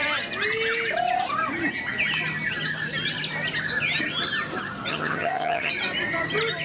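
White-rumped shama (murai batu) singing: a dense, fast run of whistles, trills and chatter, mixed with the calls of other birds. A low steady hum sits underneath for much of the time.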